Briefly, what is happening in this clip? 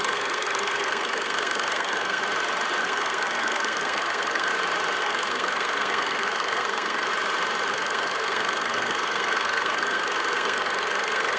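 8mm film projector running.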